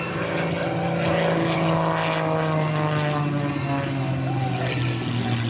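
Super Chipmunk aerobatic plane's piston engine and propeller running loud on a low pass. The pitch falls as the aircraft goes by, then holds steady as it pulls up into a climb.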